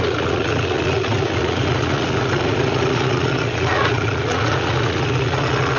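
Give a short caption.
John Deere tractor's diesel engine running steadily as the tractor is driven along, heard from the driver's seat.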